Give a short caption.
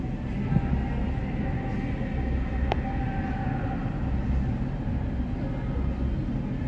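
Steady low rumble of engine and road noise heard inside a car's cabin in slow, stop-and-go city traffic.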